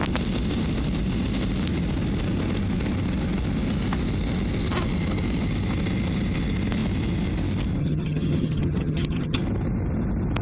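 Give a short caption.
Steady roar of airflow and jet engines inside the cabin of a Boeing 737 descending on approach to land.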